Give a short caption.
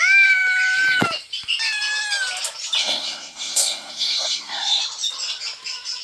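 Domestic cat yowling to mate.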